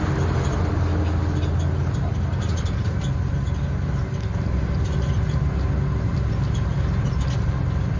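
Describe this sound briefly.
Steady low rumble of a motor vehicle's engine and road noise, heard while riding in it.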